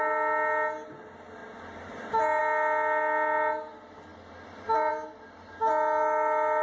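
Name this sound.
train horn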